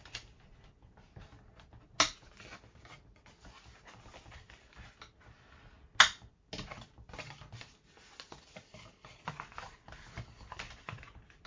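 Cardstock being folded and its folds creased with a bone folder: quiet paper rustling and scraping, with two sharp taps about two and a half and six and a half seconds in.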